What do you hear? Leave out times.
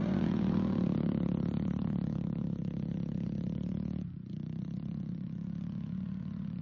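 Small engine of a stand-up tracked snow machine (a DTV Shredder) running under load, its pitch rising and falling as the throttle is worked, with a few brief dips where the throttle is let off.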